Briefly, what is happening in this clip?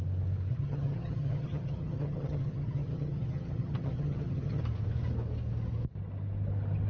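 Suzuki F6A three-cylinder engine of a multicab running under way, heard from inside the cab, with a steady low hum and road noise.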